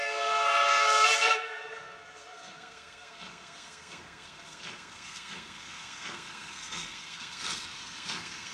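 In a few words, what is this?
steam whistle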